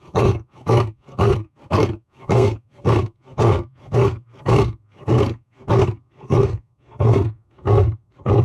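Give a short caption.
Male lion roaring at very close range.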